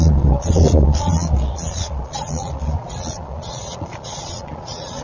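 Aerosol can of UV-curing clear coat spraying onto a headlight lens: a high hiss broken into short bursts, roughly two a second, as the nozzle is pressed and released. A low rumble sounds in the first second.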